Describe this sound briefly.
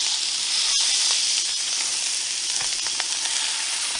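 Ground beef smash-burger patties sizzling steadily on the hot steel cooktop of a Blackstone 28-inch propane griddle as they are pressed flat with a metal spatula.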